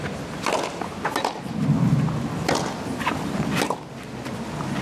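Tennis balls struck by rackets four times in a rally: the serve about half a second in, the return under a second later, then two more shots, each a short sharp pop.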